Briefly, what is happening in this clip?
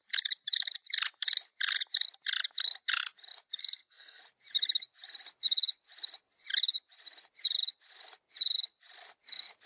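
Wooden bow-drill spindle squeaking in a fireboard as the bow is sawn back and forth, one high squeak on each stroke.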